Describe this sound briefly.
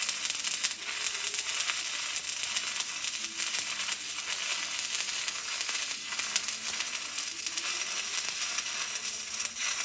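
Stick-welding (SMAW) arc from an E6010 rod run vertical-up on steel plate: a steady, unbroken crackling sizzle.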